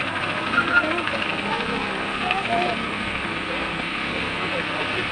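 Distant people's voices chatting in the background over a steady hiss.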